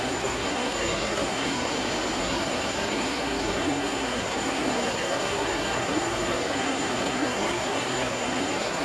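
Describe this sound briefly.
Steady cockpit noise of a Boeing 737 on final approach: its jet engines at approach power mixed with airflow over the fuselage, with a thin high-pitched whine above it.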